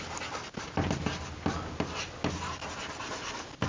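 Chalk writing on a chalkboard: scratchy strokes broken by a few sharp taps as the chalk strikes the board.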